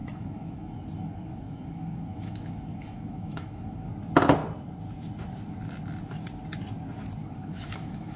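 Hobby knife and fingers working the foam fuselage of an E-flite UMX Carbon Cub SS RC plane: faint scattered clicks and scraping, with one short, loud squeak about halfway through, over a steady low hum.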